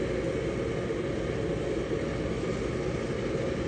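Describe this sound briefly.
A steel ladle stirring chicken in chilli sauce around a stainless steel wok, with irregular metal-on-metal clinks and knocks against the pan. Under it runs a steady, loud background roar.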